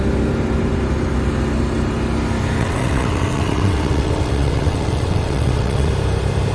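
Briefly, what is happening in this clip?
Citroën 2CV's air-cooled flat-twin engine running steadily.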